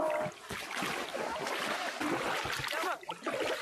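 Oars of an inflatable rowing boat dipping and splashing in the water as the boat is rowed, stroke after stroke.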